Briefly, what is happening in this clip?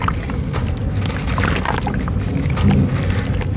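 Chunks of wet white sand-cement crumbled by hand over a tub of water: gritty crackling and crunching as the lumps break, with sand and crumbs pouring into the water and the water sloshing.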